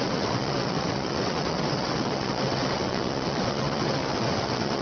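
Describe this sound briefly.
Fast-flowing stream water rushing in a steady, unbroken wash of noise.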